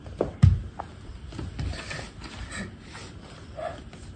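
Soft thumps and shuffling of bare feet and knees on a wooden floor, with two low thumps about half a second in.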